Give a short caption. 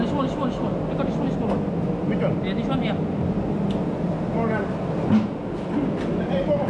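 People talking in the background over a steady low hum, with scattered small knocks and clicks as wet sea cucumbers are handled into a plastic crate.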